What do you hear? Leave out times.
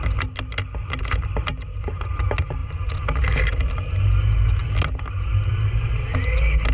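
Traxxas Stampede 2WD RC truck driving, heard through the GoPro mounted on it: a heavy rumble and wind buffeting on the camera's microphone, with the electric motor's whine rising and falling with the throttle and frequent clicks and knocks as the truck goes over bumps.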